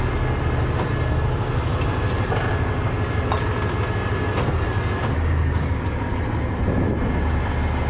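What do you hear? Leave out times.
Tow truck's engine idling steadily, with a few sharp metal clicks from handling the tow gear.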